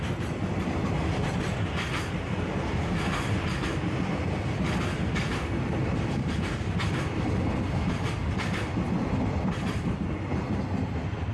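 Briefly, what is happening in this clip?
Long container freight train of loaded flat wagons passing close by: a steady rumble of steel wheels on rail, with irregular clickety-clack as the wheelsets cross rail joints.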